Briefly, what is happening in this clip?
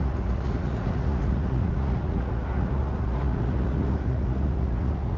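A car driving on a city road.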